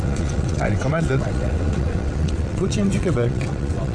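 A voice speaking in short phrases over a steady low rumble of a bus's engine.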